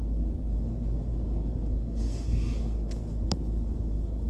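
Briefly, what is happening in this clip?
Steady low rumble of a car heard from inside its cabin in slow stop-start city traffic.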